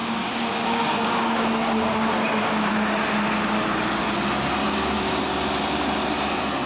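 Diesel engines of ACE hydra pick-and-carry cranes running steadily under load while hoisting a truck, the engine note easing off near the end.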